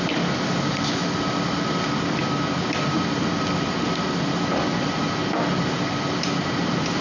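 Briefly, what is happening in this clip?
Light clicks and taps of plastic tubing and fittings being handled and pressed into holders on a heart-lung machine, a few scattered strokes over a steady background hum with a faint high tone.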